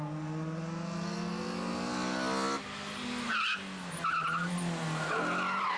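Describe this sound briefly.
Rally car engines at full throttle.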